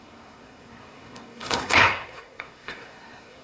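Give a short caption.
A crinkle-cut slicer is pushed through a peeled onion onto a wooden cutting board.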